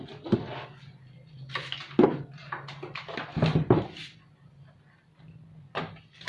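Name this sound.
handling noise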